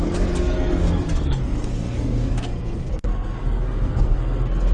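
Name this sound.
car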